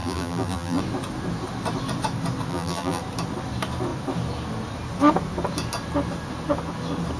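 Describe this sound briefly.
Hands handling a bent steel exhaust tube against the header flange: scattered light clicks and scratches.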